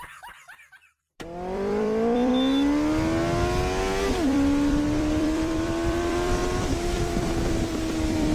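A man laughing briefly, then a Benelli motorcycle engine accelerating hard: its pitch climbs, drops at an upshift about four and a half seconds in, and then pulls steadily at speed.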